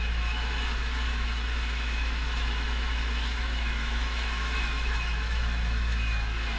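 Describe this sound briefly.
Pronar 82SA tractor's diesel engine running steadily under load, heard from inside the cab, while it pulls a seedbed cultivator through the soil. The tractor is not labouring at this pace.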